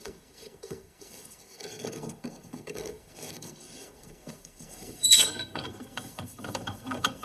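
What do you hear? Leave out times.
Belt-driven wood lathe spinning an oak dowel while a rasp is held against it.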